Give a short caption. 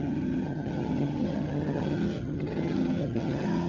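Kawasaki KMX125's single-cylinder two-stroke engine, fitted with a V-Force 3 reed valve, running under way with the revs rising and falling with the throttle. The revs drop briefly a few times.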